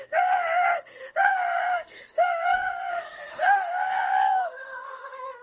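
A high-pitched voice gives a string of short cries about once a second, each rising and then falling in pitch, then starts one long held cry near the end.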